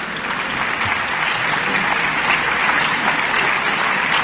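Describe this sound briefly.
Audience applauding.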